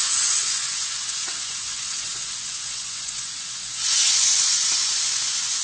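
Marinated chicken tikka pieces sizzling in ghee on a hot tawa. The sizzle flares up louder each time a new piece is laid down: about a third of half a second in, again about four seconds in, and a little near the end.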